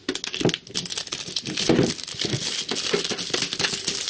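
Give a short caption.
Clear plastic shrink-wrap being picked at, torn and peeled off a metal collectible card tin. Scattered sharp crackles and clicks come first.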